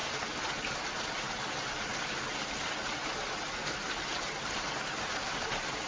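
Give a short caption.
Steady rain falling, an even rush of noise that does not change.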